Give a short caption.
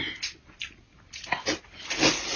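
Noodles slurped from a bowl with chopsticks: a string of short, noisy slurps with quiet gaps between.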